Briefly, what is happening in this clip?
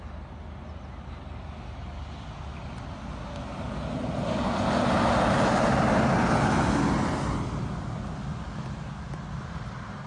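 A steady low engine hum, like a car idling, runs throughout.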